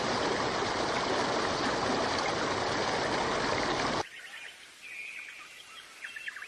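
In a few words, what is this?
stream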